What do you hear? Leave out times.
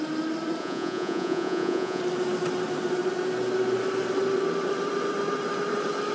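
Electric go-kart motor whining.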